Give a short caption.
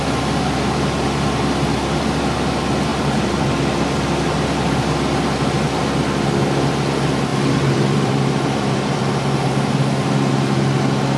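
Light aircraft's engine and propeller droning steadily, heard inside the cabin, with a wide rush of airflow noise.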